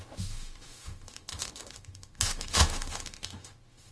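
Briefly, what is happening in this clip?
A foil trading-card pack wrapper crinkling and being torn open by hand, in several short rustling bursts.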